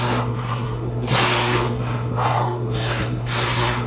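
A man breathing hard from the effort of weighted squats: forceful breaths in and out, about one a second, over a steady low hum.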